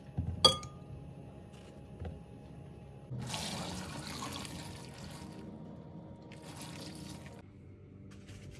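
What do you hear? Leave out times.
Chunks of peeled eggplant, cut off by hand, dropping into a glass bowl, each landing with a sharp clink and a brief glassy ring, about a dozen times at irregular intervals.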